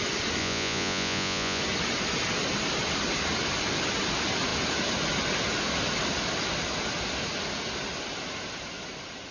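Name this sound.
noise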